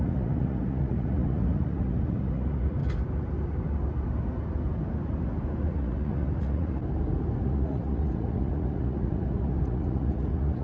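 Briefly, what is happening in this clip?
Steady in-flight cabin noise of a Boeing 737-800: an even, low rumble of engines and airflow.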